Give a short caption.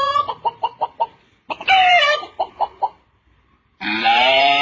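A man imitating animal calls with his voice: a run of about nine separate calls with short gaps, some sliding down in pitch, some wavering, the last two long and held.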